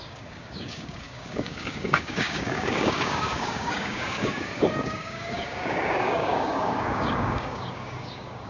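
Small electric utility truck driving past close by and pulling away, its electric motor whining and rising in pitch as it gathers speed. Wind buffets the microphone, with a few light clicks.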